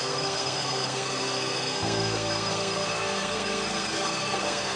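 Helicopter in flight: steady engine and rotor noise with a high, steady whine. The low drone shifts about two seconds in.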